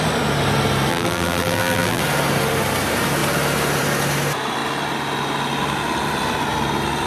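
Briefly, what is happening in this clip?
Tractor diesel engine running steadily as it pulls through deep paddy mud.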